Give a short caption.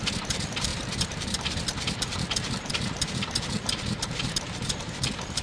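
Circa-1935 Nishifuji single-cylinder farm kerosene engine running, a fast, slightly uneven train of sharp exhaust beats over a low rumble. It is warming up after a cold start while its gasoline-and-kerosene fuel mixture is being adjusted.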